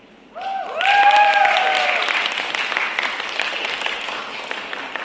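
Audience applauding, with a few shouts or whoops as the clapping starts about a second in. The applause then gradually dies away.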